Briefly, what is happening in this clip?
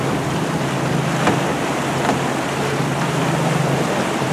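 Boat engine running steadily as the boat moves through the water, with water rushing and splashing in the wake and wind buffeting the microphone.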